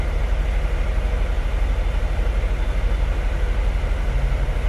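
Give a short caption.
Mitsubishi Canter truck's diesel engine idling steadily with the air conditioning switched on and cooling.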